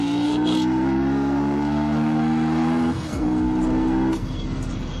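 Yamaha R15's single-cylinder four-stroke engine accelerating under way through a loud exhaust. The pitch climbs steadily in one gear, drops at a shift about two and a half seconds in, climbs again and eases off near the end.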